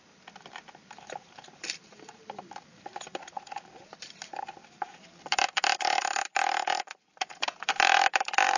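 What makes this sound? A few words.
tile scraping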